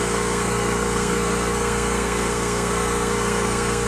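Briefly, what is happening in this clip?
Hatlapa W 220 reciprocating air compressor running steadily under test, a loud even machine drone with several steady tones and no change in speed or load.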